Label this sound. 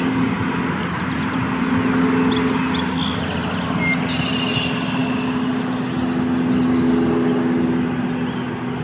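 bluebird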